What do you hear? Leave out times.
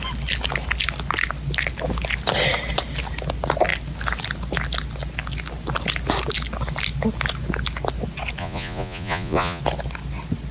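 Boston Terriers chewing soft banana and licking their lips, a run of quick wet mouth clicks.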